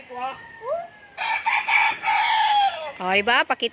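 A gamecock rooster crowing once: one long, loud crow starting about one and a half seconds in that falls in pitch at its end.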